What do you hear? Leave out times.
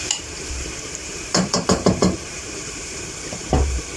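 Sliced onions and peppers sizzling faintly in oil in a metal pot.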